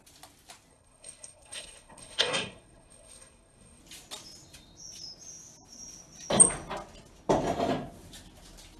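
Up-and-over garage door pulled down and shut: a loud bang about six seconds in and a second clattering crash about a second later, with a smaller knock about two seconds in.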